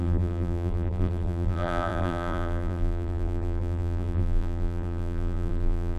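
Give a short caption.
Dash-cam recording of a car's engine and road noise from inside the cabin, a steady low rumble with a faint hum.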